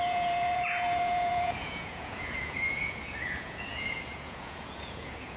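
A steady high tone holds for about two and a half seconds and stops abruptly. Birds chirp through it and after it, over a low outdoor hiss.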